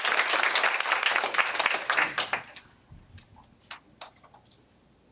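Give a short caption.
Audience applauding.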